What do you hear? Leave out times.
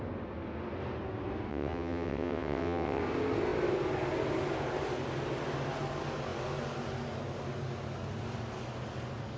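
A pack of dirt-track race cars running flat out around the oval.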